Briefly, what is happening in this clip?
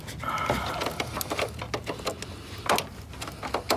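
Hands handling a battery cable and plastic clips in a minivan's engine bay: scattered small clicks and knocks.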